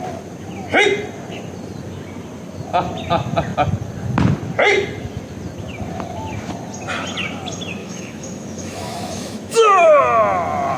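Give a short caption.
Sharp snaps and slaps of a solo Hung Gar kung fu form.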